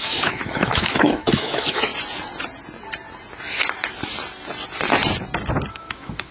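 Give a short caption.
Irregular crackling, rustling and knocking as packing materials, papers and cables are handled close to the microphone.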